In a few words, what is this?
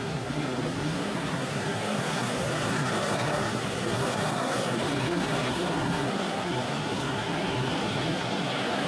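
traffic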